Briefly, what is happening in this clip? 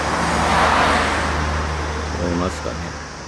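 A car driving past on the road.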